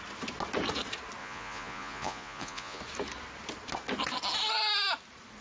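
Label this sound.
goat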